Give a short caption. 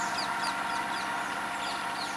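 Many birds calling in quick, falling chirps over a steady engine hum that slowly fades as a small truck drives away.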